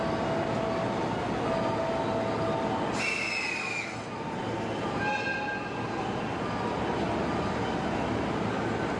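EF64 1000-series electric locomotive and its train pulling out and rolling along the track at low speed, a steady rumble. A high-pitched squeal a little over two and a half seconds in lasts about a second, falling slightly in pitch, and a shorter, weaker one comes around the middle.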